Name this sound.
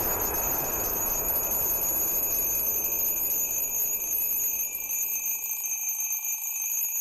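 alarm clock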